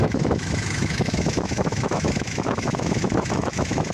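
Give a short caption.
A wooden fishing launch's engine running steadily under way.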